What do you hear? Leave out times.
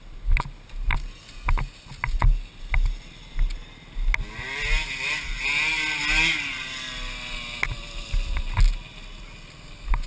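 Helmet-camera sound from riding a 1996 Honda CR250 two-stroke dirt bike: wind buffets the microphone in rough, repeated thumps.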